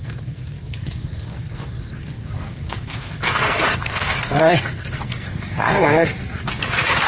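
A dog whining: two short high, wavering whines, about four and a half seconds in and again a second later, over a low steady hum.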